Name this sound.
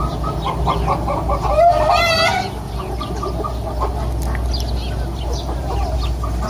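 rooster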